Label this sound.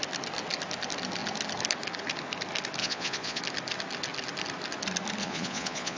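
calculator keypad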